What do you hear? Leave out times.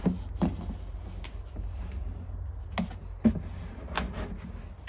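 Handling clatter of an orange plastic funnel against an oil container.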